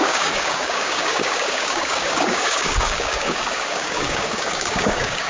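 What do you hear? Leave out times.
Small creek flowing steadily over its bed. Scattered sharp knocks sound over it.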